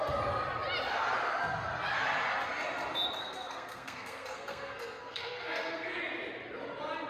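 Kids shouting and calling out during a volleyball rally in a gymnasium, with a few sharp thuds of the volleyball being hit.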